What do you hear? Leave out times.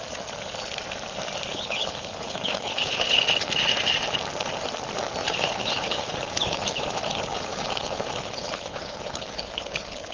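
Chickens clucking and calling with short falling calls, over the crackle of a small wood fire burning under a clay cooking pot.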